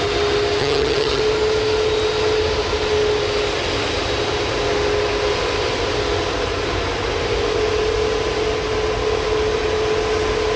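Airbus A380's four jet engines running at low power as the airliner rolls slowly past: a steady broad rush with a held whine.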